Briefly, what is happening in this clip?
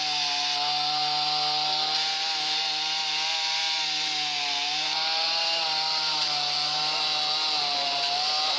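Chainsaw running at full throttle while cutting into wood, its pitch wavering slightly up and down as the chain bites.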